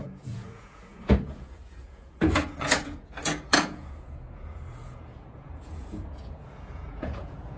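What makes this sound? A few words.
door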